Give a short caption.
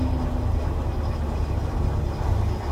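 KrAZ six-wheel-drive truck's diesel engine running under load as it tows a trolleybus through deep snow, a steady low rumble.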